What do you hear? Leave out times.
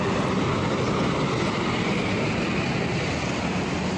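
A box lorry driving past close by, its engine and tyres giving a steady noise that stays at an even level.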